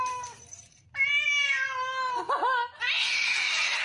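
Tabby cat yowling: two long, drawn-out angry yowls, the second wavering at its end, followed by about a second of harsh hissing. The yowls show a jealous, agitated cat protesting at another cat being held.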